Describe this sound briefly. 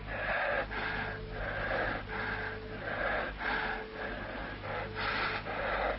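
A man's heavy, rapid panting.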